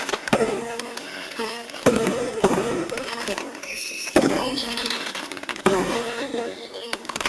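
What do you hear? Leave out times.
Fireworks going off.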